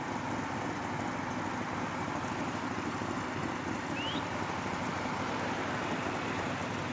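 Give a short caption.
Steady driving noise at cruising speed: the Superformance Cobra replica's 7.0-litre V8 running alongside, mixed with road and wind noise.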